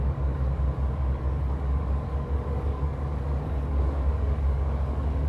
鐵漢堡, Lieyu Township - Underground tunnels
walking in the Underground tunnels, Abandoned military facilities
Zoom H2n MS +XY
金門縣 (Kinmen), 福建省, Mainland - Taiwan Border, 4 November 2014, 08:51